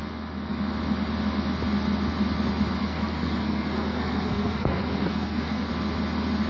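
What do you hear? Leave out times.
A steady low machine hum, with a handful of sharp clicks scattered through it.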